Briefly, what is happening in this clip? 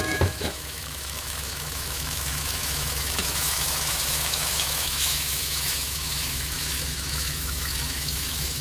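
Food frying in hot oil in a restaurant kitchen.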